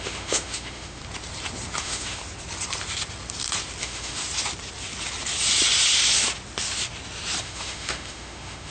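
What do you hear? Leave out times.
Paper packing rustling and crinkling as it is pulled out of a cardboard box and handled, in bursts with short quiet gaps and a few sharp clicks.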